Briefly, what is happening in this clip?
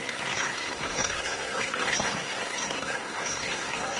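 A small hillside stream trickling and splashing over stones in a shallow channel, a steady, even trickle.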